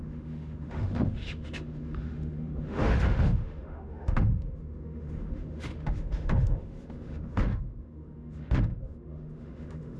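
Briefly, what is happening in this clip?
Scattered knocks and clatter of handling.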